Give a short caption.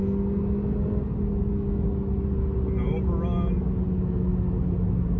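2022 Toyota GR86's 2.4-litre flat-four boxer engine under hard acceleration, heard from the cabin. The revs climb.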